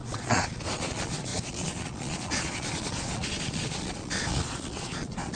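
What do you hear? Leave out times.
A hand scraper rubbing and scraping old sealant residue off a surface in repeated strokes.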